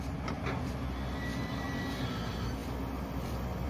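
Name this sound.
construction machinery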